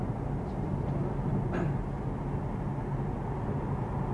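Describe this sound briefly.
Steady road and wind noise inside the cabin of an electric Tesla Model S cruising at about 114 km/h, a low even rumble with no engine sound.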